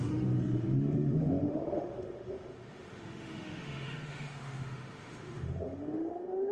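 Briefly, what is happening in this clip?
BMW M5 E60's V10 with a loud custom exhaust, driven hard.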